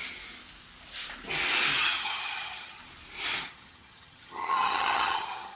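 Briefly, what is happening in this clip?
A man breathing hard with effort during exercise repetitions.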